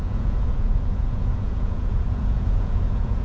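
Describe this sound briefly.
Steady drone of a new Mercedes-Benz Actros truck on the move: engine and road noise heard from inside the cab.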